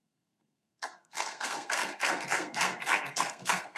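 Hand clapping from a small audience starting about a second in, right after the end of a reading, with quick, fairly even claps at about six a second.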